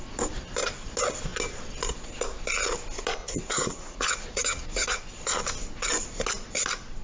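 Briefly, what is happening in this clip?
A metal spoon stirring a dry flour-and-seasoning mix in a stainless steel mixing bowl, clinking and scraping against the bowl over and over in a quick, irregular run.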